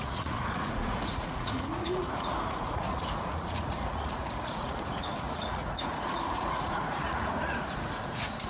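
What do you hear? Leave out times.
Small birds chirping faintly.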